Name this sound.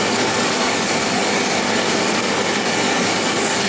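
aircraft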